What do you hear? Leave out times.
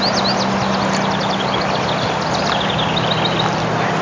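Steady rush of shallow river water over stones, with a low steady hum beneath.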